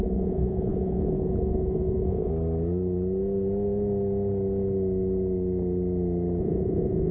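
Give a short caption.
A vehicle engine running under way, its pitch shifting with the throttle.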